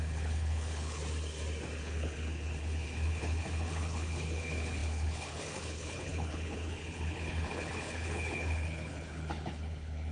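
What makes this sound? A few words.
diesel train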